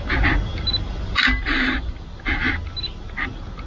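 A single-lens reflex camera's shutter firing once about one and a half seconds in: a sharp click with a short, softer sound right after it. Fainter short scuffs come and go around it.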